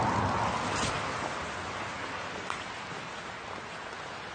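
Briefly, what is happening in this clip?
Footsteps squelching along a wet, leaf-covered woodland path.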